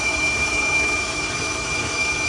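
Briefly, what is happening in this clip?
Electric stand mixer beating a thick peanut butter cookie dough, running with a steady high whine.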